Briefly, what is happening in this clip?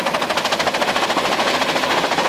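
Gandini Chipper Energy 50-75 drum chipper running and chipping branches, a steady, dense mechanical rattle with wood chips blown out through its discharge spout.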